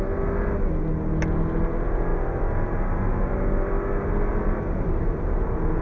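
Turbocharged four-cylinder petrol car engine accelerating at full throttle, heard from inside the cabin. Its pitch climbs and drops back at upshifts about half a second in and about four and a half seconds in. A single sharp click comes about a second in.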